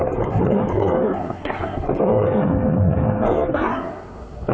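Skateboard wheels rolling across a mini ramp as the skater pumps up and down the transition: a rumble that swells and fades with each pass, broken by a few sharp clacks, the loudest near the end.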